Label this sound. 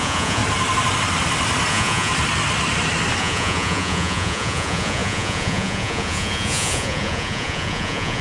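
fire engine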